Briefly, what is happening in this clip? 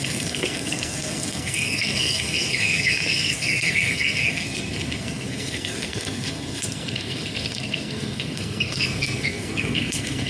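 Birds chirping and calling.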